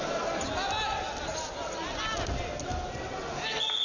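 Wrestling shoes squeaking on the mat with thuds of bodies as one wrestler lifts the other and takes him down. Men shout in the background of a large, echoing hall, and a short high whistle sounds near the end.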